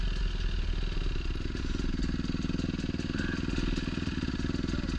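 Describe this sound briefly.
Dirt bike engine running under way, its pitch rising and falling as the throttle is worked.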